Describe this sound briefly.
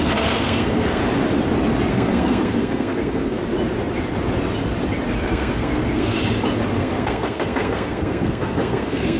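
Double-stack intermodal freight train rolling past: a steady noise of steel wheels on the rails, with several brief high-pitched wheel squeals.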